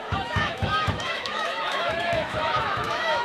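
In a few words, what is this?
crowd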